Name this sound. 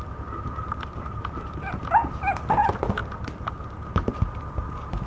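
puppy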